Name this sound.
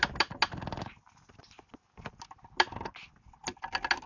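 gasket scraping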